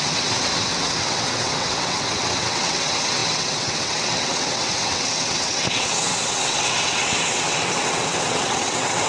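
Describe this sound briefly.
Heavy downpour: rain falling in a steady, even hiss.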